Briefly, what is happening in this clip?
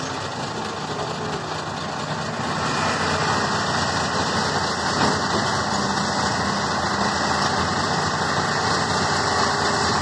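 Diesel engines of a Hitachi ZX350-5G excavator and a large dump truck running steadily while the excavator works.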